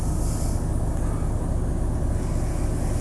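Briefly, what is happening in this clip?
Renault T480 truck's 13-litre six-cylinder diesel idling: a steady, even low rumble heard from inside the cab.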